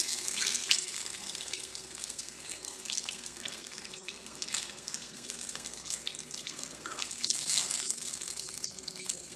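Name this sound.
frying oil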